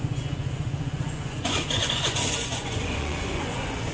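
A motor vehicle's engine running steadily with a low, slightly pulsing rumble. A burst of hiss comes in from about a second and a half to three seconds in.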